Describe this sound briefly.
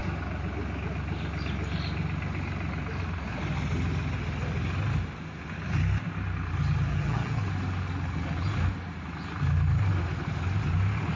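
Tractor diesel engine running steadily as it hauls a trailer loaded with soil.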